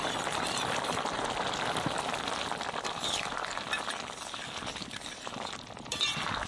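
Bamboo shoot and dried fish curry bubbling and sizzling in a metal kadai as rice-flour water is poured in; the sizzle fades over the second half. A metal spatula stirs the curry, clinking against the pan a couple of times near the end.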